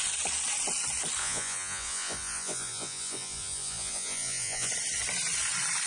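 Fish frying in hot oil in a pan: a steady sizzling hiss with many scattered crackling pops.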